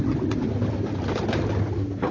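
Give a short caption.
A flock of domestic pigeons cooing steadily while they feed on scattered grain, with scattered sharp ticks from pecking.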